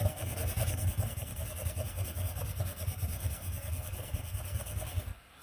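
Koh-i-Noor Polycolor colourless blender pencil rubbing back and forth over coloured-pencil strokes on drawing paper, a faint, steady scratching. It stops about five seconds in.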